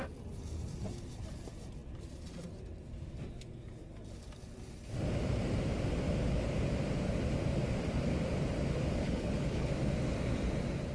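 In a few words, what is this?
vehicle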